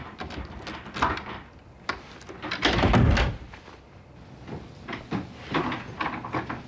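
A door being unlocked with a key and opened: a run of clicks and knocks, the loudest and heaviest thump about two and a half seconds in.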